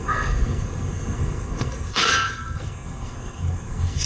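Kick scooter riding onto a metal grind rail. One sharp, loud metallic clang with a brief ring comes about two seconds in, and lighter clacks follow near the end as the scooter comes off the rail, over a low rumble of wheels on concrete.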